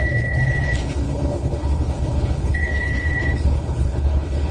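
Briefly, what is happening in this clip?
A 1991 Dover traction elevator car travelling downward: a steady low rumble of the ride.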